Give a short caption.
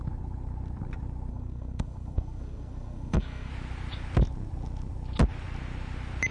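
Dyke Delta's Mazda rotary engine running, heard through the aircraft intercom as a steady low rumble.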